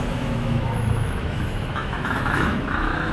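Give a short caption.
Street traffic: vehicle engines running and passing, with a steady low rumble.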